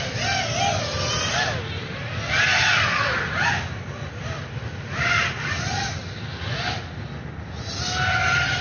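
A 5-inch FPV racing quadcopter (ARRIS Chameleon 220, with 2306 brushless motors and folding props) in flight. The motor whine slides up and down in pitch as the throttle is punched and eased, with repeated surges of propeller rush, the strongest about two and a half seconds in.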